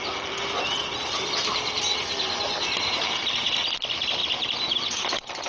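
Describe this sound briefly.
Outdoor chorus of calling animals.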